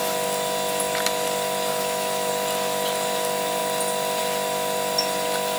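Steady hum made of several fixed tones that do not change, with a few faint ticks.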